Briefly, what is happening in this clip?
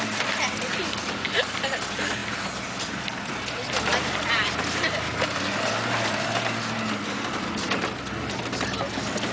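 A 4x4 truck's engine revving up and down as it drives through mud, with mud and water splashing over the windshield and body.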